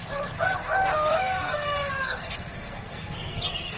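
A rooster crowing once, a call of about two seconds that rises in steps and trails off on a long falling note, over the murmur of a busy bird market.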